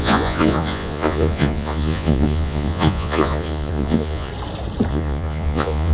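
Small boat rocking on the water: irregular knocks and light slaps against the hull, with wind rumbling on the microphone.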